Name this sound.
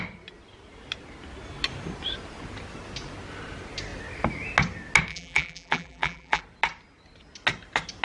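batoning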